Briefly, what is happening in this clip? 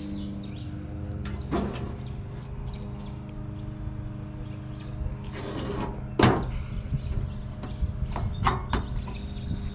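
Steel hood lid of a Massey Ferguson 35 tractor being handled and swung shut, with a few knocks and a short scrape.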